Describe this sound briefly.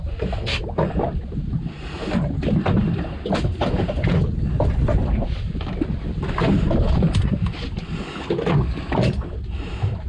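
Small open boat on the water, with a steady low rumble of water and wind and frequent short knocks and clicks as a hook and line are handled.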